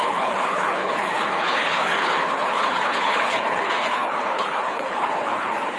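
Early 1900s Lionel 2 7/8-inch gauge electric toy trolleys running on two-rail track: a steady running noise of their motors and metal wheels on the rails, with a few faint clicks.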